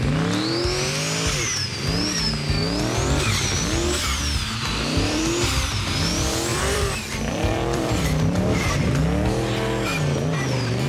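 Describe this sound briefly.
Twin-turbo LS V8 being revved up and down over and over as the car is thrown around a dirt arena, with a high whine that rises and falls along with the revs.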